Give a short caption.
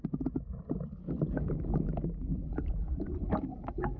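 Muffled water noise picked up by a camera held under the sea.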